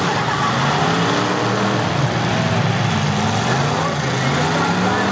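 Several demolition derby cars' engines running and revving, their pitches rising and falling over one another, over a loud haze of mechanical noise.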